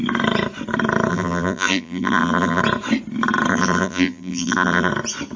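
Koala bellowing: a deep, rough, pulsing call in a run of phrases about a second long, each broken by a short, sharp catch of breath.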